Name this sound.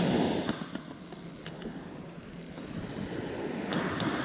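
waves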